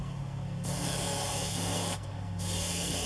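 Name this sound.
airbrush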